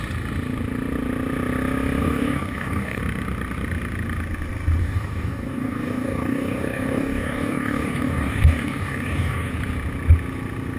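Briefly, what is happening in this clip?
Suzuki DR-Z400SM's single-cylinder four-stroke engine running steadily at low speed as the bike rolls along a dirt road.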